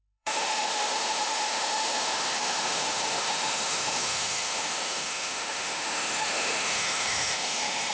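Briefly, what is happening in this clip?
CNC plasma cutting torch cutting a metal plate.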